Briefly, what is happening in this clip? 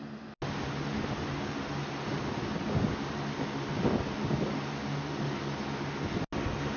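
Military transport aircraft engine noise.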